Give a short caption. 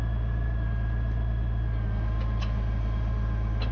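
Massey Ferguson 3690 tractor engine heard from inside the cab, running steadily under load while pulling a six-furrow wagon plough.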